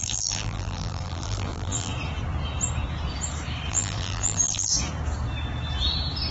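Several backyard birds chirping and calling, short high notes coming every second or so, over a steady low background rumble.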